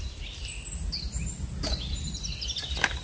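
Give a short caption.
Small birds singing and chirping over a low, uneven rumble, with a few faint clicks.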